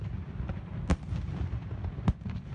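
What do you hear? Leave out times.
Aerial fireworks shells bursting in rapid, overlapping succession: many sharp reports over a continuous low rumble of booms.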